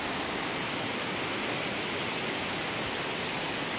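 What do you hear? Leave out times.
A waterfall: water pouring over rock into a pool, giving a steady, even hiss that does not change.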